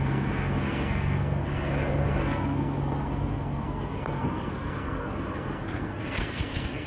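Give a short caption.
Road traffic passing on a nearby street.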